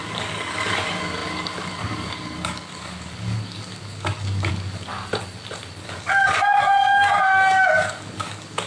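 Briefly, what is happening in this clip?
A wire whisk beats thick pumpkin batter in a bowl until it is smooth and free of lumps.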